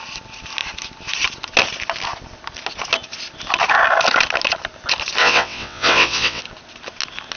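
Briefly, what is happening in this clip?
Camera handling noise.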